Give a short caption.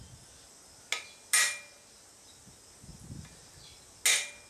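Hand hammer striking a hot chisel held on a red-hot steel tong blank on the anvil, cutting the split line for the bolt jaw. The blows come in quick clusters of three to six, with short pauses between, and each blow rings metallically.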